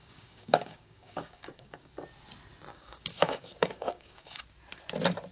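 Plastic ink-pad cases and other craft supplies being picked up and set down on a table: a scatter of light clicks and knocks, bunched together near the end.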